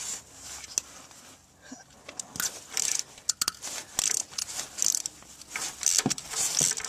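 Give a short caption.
Ratchet wrench with a chrome socket extension clicking and clinking against metal while turning a spark plug, in a run of irregular sharp clicks with a few louder knocks.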